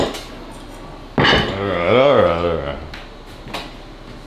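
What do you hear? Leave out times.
40 kg of weight plates on a strict back pressure armwrestling machine clanking metal on metal as they are raised and set down over several reps, five sharp knocks in all.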